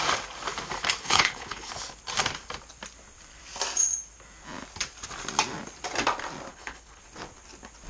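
Dog eating dry kibble from a stainless steel bowl: irregular clinks and rattles of kibble against the metal, with a brief metallic ring about four seconds in as more kibble is dropped in by hand.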